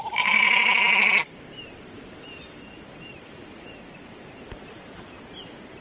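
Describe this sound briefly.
Sheep bleating, a few separate calls.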